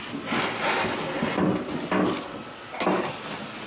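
Hollow knocks and bumps as a heavy plastic storage tote full of worm compost is handled and lifted to be tipped into a galvanized stock tank, four distinct knocks spread over the few seconds.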